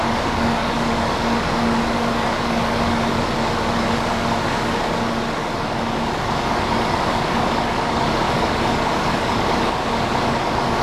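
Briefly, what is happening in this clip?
A Mercedes-Benz OC 500 RF double-decker coach idling with a steady engine hum.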